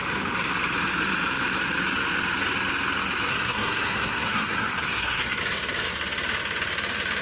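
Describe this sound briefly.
Farm tractor engine running under load as it pulls a trolley overloaded with paddy sheaves.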